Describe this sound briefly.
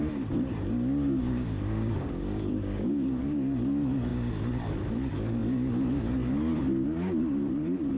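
Enduro motorcycle engine being ridden hard, its pitch rising and falling continually with the throttle, with a few short knocks along the way.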